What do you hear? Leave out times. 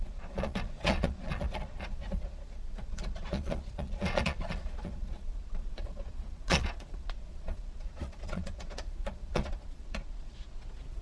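Plastic wiring-harness connectors and dash parts being handled and fitted: scattered clicks, rattles and rustling.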